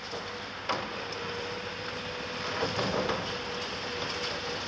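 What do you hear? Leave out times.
Caterpillar 374F hydraulic excavator working at demolition.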